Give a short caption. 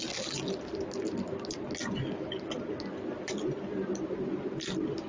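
A person chewing a mouthful of McDonald's McSpicy fried chicken sandwich.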